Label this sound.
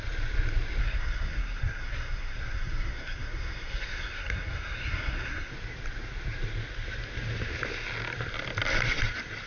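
wind noise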